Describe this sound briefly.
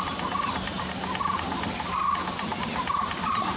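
Small forest animals calling.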